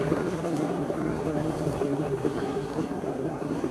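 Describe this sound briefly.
E-bike tyres rolling over a gravel and dirt towpath: a steady crunching crackle of grit under the tyres.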